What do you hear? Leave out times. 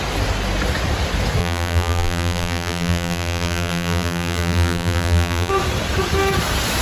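Road traffic on a wet street: vehicle engines running and tyres hissing on the wet road.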